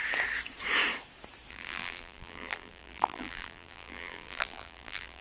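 Footsteps through forest undergrowth, with branches swishing against clothing and a backpack and a few sharp clicks of twigs.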